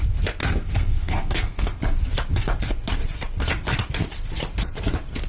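A deck of tarot cards shuffled by hand: a quick, irregular run of card slaps and riffles that grows fainter near the end.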